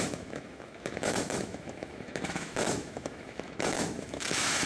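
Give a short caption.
New Year's fireworks going off close by.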